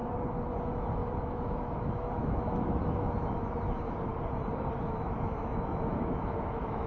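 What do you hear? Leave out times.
Ancheer electric bike riding at speed.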